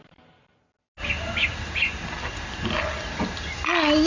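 About a second of silence, then a few short, high bird chirps over a faint, steady outdoor background with a thin high-pitched whine.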